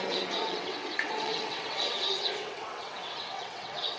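Small birds chirping in short repeated bursts over a faint steady background hum.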